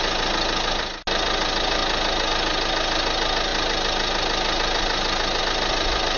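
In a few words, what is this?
engine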